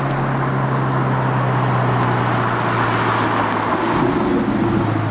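Audi R8 sports car driving up and passing close by: a steady engine note under loud tyre and road noise, with the tone changing about three and a half seconds in as it goes past.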